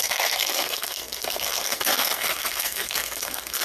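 Thin plastic packaging crinkling and crackling as it is pulled open, held in the teeth at first, then handled.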